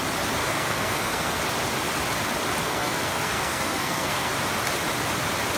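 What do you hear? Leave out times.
A fast-flowing mountain creek rushing over rocks: a steady, full rush of water, with a few faint clicks.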